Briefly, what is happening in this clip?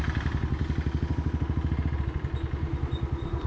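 Royal Enfield Classic 350's single-cylinder engine running steadily under way, with an even, rapid exhaust pulse.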